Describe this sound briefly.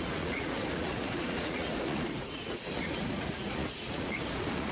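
Freight cars, mostly tank cars, rolling past close by: steel wheels on rail making a loud, steady clatter with rhythmic clacking.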